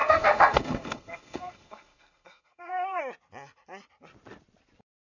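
French bulldog whining and whimpering in quick, loud cries that fade over the first two seconds, then one yelp falling in pitch about three seconds in, followed by a few short, soft whimpers.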